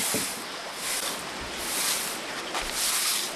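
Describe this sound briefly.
Broom sweeping over the ground.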